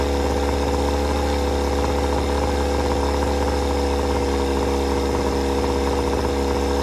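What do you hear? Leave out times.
1972 Evinrude Norseman two-stroke outboard motor running out of the water with its cover off, while its carburetor is being tuned.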